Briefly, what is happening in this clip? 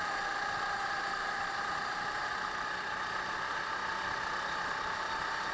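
Racing kart engine running at speed, heard onboard, its pitch easing down and back up slowly through the corners.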